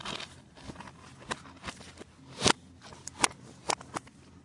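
Plastic DVD cases being handled and shuffled, making scattered light clicks and taps. The sharpest click comes a little under two and a half seconds in.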